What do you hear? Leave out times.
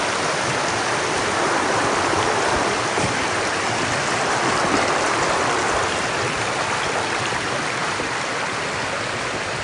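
Small creek running after rain: a steady rush of flowing water that swells a little and eases off.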